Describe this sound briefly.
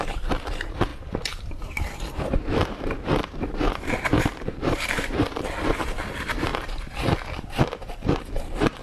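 Crushed ice being crunched and chewed right at a clip-on microphone, a dense, continuous run of sharp crackles and crunches.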